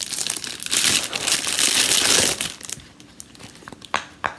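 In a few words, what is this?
plastic bag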